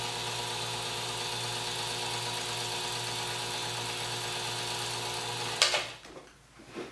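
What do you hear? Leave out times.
Work Sharp Ken Onion Edition powered belt knife sharpener running steadily at its slowest speed for deburring passes.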